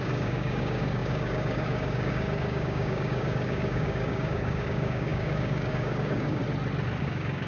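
John Deere tractor's three-cylinder diesel engine running steadily, heard close up from the tractor's own seat as it drives along.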